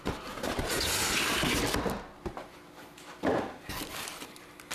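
Cardboard box and molded pulp packaging handled while a blender part is lifted out: a scraping rustle for about a second, a few clicks, then a sharp knock, the loudest sound, about three and a half seconds in.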